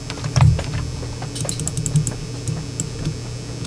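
Light clicks of a computer keyboard and mouse: one sharp click about half a second in, then a quick run of small ticks, over a low steady hum.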